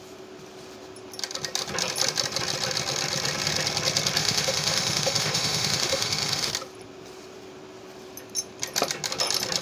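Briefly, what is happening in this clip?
Domestic sewing machine stitching a seam in three runs of fast, even needle clatter.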